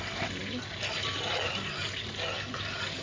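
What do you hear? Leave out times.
Chili sambal thinned with chicken broth simmering in a pan with a steady hiss.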